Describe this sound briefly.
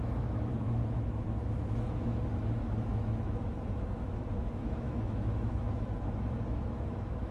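Road noise inside a moving vehicle's cabin: a steady low rumble.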